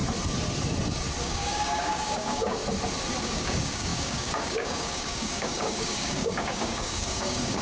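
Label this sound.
steam locomotive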